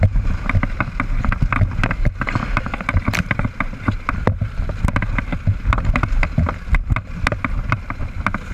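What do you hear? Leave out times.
Dirt bike engine running and revving up and down as the bike is ridden over a rough trail.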